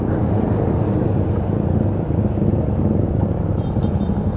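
Small motorcycle engine running steadily while riding, with wind rumble on the helmet camera's microphone.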